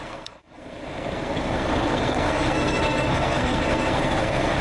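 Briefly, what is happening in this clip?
Truck's diesel engine running steadily at idle.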